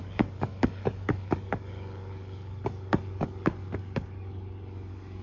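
A vehicle engine idling with a steady low hum, over it a quick run of sharp clicks, about four or five a second. The clicks go for about two seconds, pause, then come again for about a second and a half.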